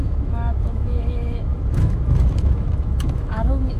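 Steady low rumble of a car's engine and tyres heard inside the cabin of a moving car. Two brief knocks come about two and three seconds in.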